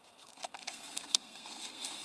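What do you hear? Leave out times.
Dry birch bark crackling and rustling as rolled bark sheets are handled and fitted into a cylinder by hand.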